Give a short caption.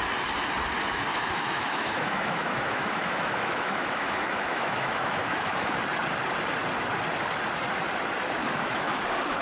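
Shallow creek rushing over shale ledges and stones: a steady rush of flowing water whose tone shifts abruptly a few times.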